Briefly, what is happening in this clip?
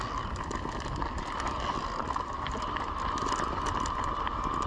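Mountain bike rolling along a narrow gravel singletrack: tyres crunching over stones, with the bike's parts rattling and clicking over the bumps.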